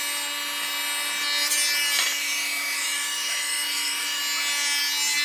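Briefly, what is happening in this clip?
Woodworking jointer and thickness planer running, their spinning cutterheads planing boards with a steady machine hum and whine over the rushing noise of knives cutting and chips flying.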